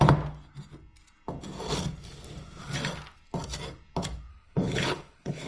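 Scraping and rubbing on a wooden door as a packed leafcutter bee nest is cleared out of a mortise recess: a sharp knock about a third of half a second in, then a run of rough scraping strokes.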